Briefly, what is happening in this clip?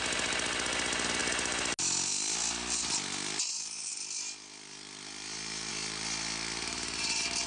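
Victa 160cc two-stroke engine of a Tilt-A-Cut lawn edger running at working speed while its vertical blade cuts a turf edge. The engine note sags and picks back up several times as the blade bites into the soil.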